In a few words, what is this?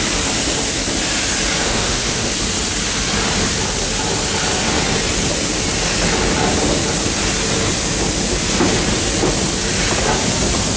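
steam locomotive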